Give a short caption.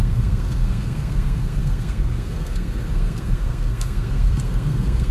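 Steady low rumble of a car driving, heard from inside the cabin, with tyre and road noise from a rough, dusty road surface and a few faint small ticks and rattles.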